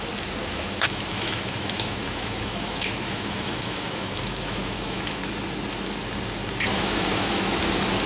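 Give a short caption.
Fried rice sizzling in an enamelled cast-iron skillet, a steady frying hiss with a few sharp clicks and crackles.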